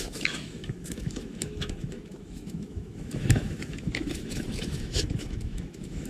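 Irregular light taps and clicks of a small horse mackerel flapping on concrete while being handled with a fish-grip tool, over a low rumble, with one louder knock about three seconds in.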